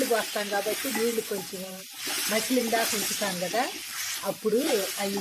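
Chopped tomatoes and green chillies sizzling in hot oil in a steel kadai as a wooden spatula stirs them, the hiss swelling with each stroke.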